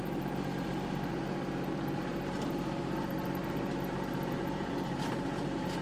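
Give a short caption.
A vehicle's engine running steadily at an even pitch.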